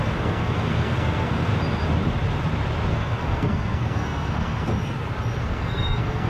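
Fendt 1050 Vario tractor's large six-cylinder diesel engine running steadily while the tractor moves slowly.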